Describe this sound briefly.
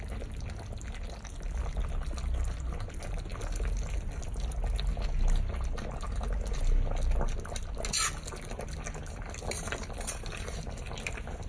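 Tomato-based chicken pochero stew bubbling as it simmers in a pan, a steady crackle of bubbles over a low rumble.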